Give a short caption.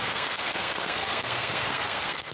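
Heavy rain, picked up by the built-in microphone of a Panasonic FZ300 camera out in the downpour.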